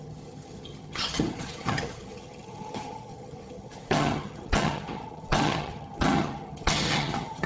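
Hatchet chopping dry branches on a wooden floor: five sharp strikes about two-thirds of a second apart in the second half. Earlier, a few lighter knocks and rustles of sticks being handled.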